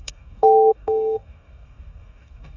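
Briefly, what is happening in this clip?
Keypad tones from Skype's dial pad sending digits to an automated phone menu.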